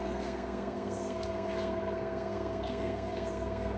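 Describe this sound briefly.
A steady machine hum with a constant whining tone over a low rumble, and a few faint clicks.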